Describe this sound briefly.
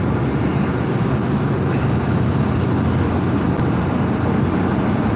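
Steady road and engine noise inside a moving car's cabin, with a constant low hum.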